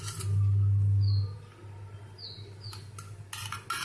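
Metal utensils scraping and clicking against a steel spoon and an aluminium pan while lipstick is scraped into the pan, with a few sharp clicks near the end. A low steady hum runs for about a second near the start, and faint short high chirps come several times.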